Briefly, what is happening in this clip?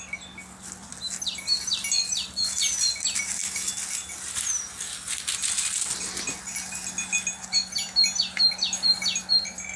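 Small bells on grazing goats tinkling irregularly as the animals move, in bursts of quick ringing notes with quieter gaps between.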